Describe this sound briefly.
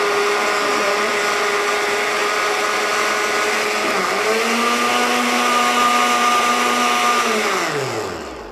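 Electric countertop blender grinding melon chunks in water.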